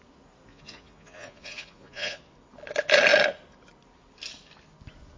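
A man drinking through a straw from a glass: a few soft sips and swallows, with a louder gulp about three seconds in.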